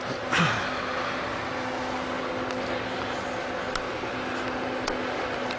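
Steady mechanical drone with a few held tones throughout. About half a second in there is a brief low sound falling in pitch, and later come two sharp clicks about a second apart as a compound bow is picked up and handled in a tree stand.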